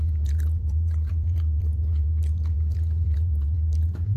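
Close-up chewing of a mouthful of crispy-coated fried chicken sandwich: wet crunching and many small sharp clicks, over a steady low hum.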